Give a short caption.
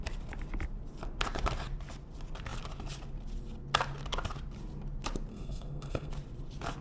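A deck of tarot cards being shuffled and handled, a run of dry card flicks and taps at irregular intervals.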